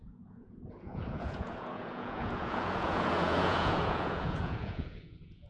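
A vehicle passing on the street: tyre and road noise swells to a peak about three and a half seconds in and fades away.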